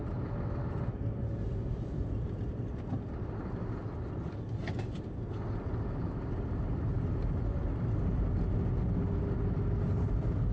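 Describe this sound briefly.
Vehicle driving on a snow-packed dirt road, heard from inside the cab: a steady low engine drone with tyre and road noise, with a few brief knocks over bumps.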